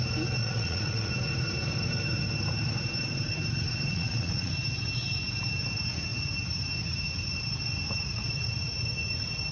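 Outdoor background: a steady high-pitched drone on one unchanging pitch, over a low rumble.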